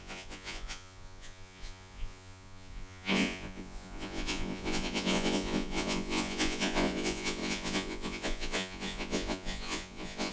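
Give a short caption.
Hand ratcheting screwdriver clicking rapidly and unevenly as Phillips screws are driven to fasten a car door speaker into its plastic mounting, with small taps and knocks of the tool on the speaker and panel.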